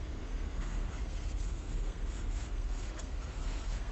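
Hands rubbing and handling a textile-and-rubber basketball sneaker, a series of short scratchy rustles as the fingers press and slide over the upper and heel counter.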